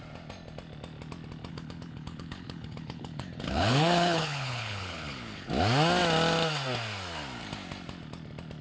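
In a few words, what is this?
chainsaw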